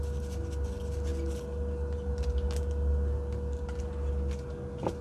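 Black pepper being shaken from a small shaker over fish in a steel bowl, making faint scattered ticks. A steady high hum runs underneath, and there is a single knock near the end.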